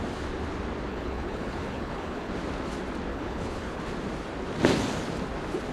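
Steady rush of river water, with a sudden loud swish of a waterproof tarp being flapped out about four seconds in, followed by a faint click.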